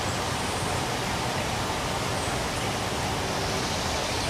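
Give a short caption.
Steady outdoor background noise: an even hiss with no distinct events, and a few faint, brief high-pitched sounds over it.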